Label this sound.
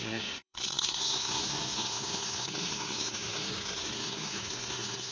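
pouring granules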